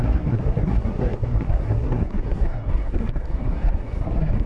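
Steady, loud wind blast on the microphone of a rider's camera while a Royal Enfield Himalayan motorcycle is ridden along the highway.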